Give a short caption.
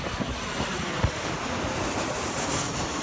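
Twin-engine jet airliner on final approach flying low overhead.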